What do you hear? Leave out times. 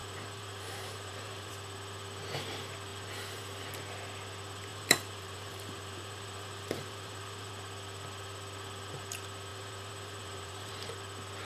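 Steady low electrical hum of room tone, broken by a few faint taps and brushes of hands meeting each other and the shirt during ASL signing.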